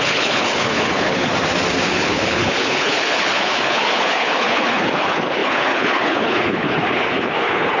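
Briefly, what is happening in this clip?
Boeing 787-9 Dreamliner's GEnx-1B turbofans as the airliner flies low overhead on final approach with its landing gear down: steady, loud jet noise.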